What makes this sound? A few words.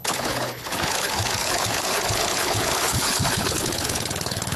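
lawn mower engine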